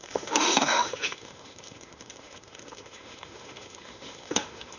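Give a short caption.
A ladle stirring a thick taro and potato curry in a metal pot.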